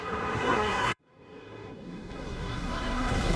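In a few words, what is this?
car horn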